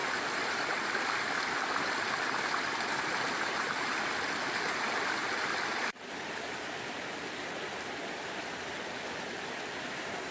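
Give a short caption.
Small rocky forest stream running over stones in a steady rush of water.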